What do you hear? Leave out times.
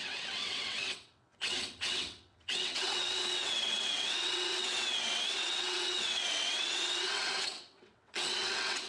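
Makita cordless drill boring slowly through a rosewood plane handle, running in several trigger pulls.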